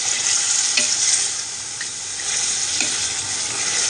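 Mutton pieces sizzling in oil and masala in an aluminium pressure cooker pot while being stirred with a spatula, the meat being browned (bhuna). A few sharp knocks of the spatula against the pot sound through the steady sizzle.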